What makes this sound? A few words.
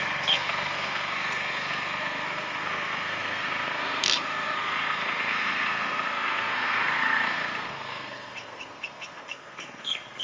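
bus engine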